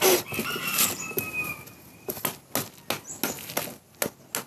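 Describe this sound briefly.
Short bird calls now and then.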